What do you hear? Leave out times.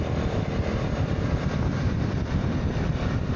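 ATV engine running under way, heard from the rider's seat.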